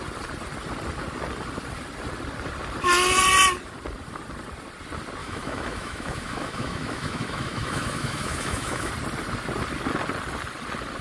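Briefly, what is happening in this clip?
Steam locomotive and train running.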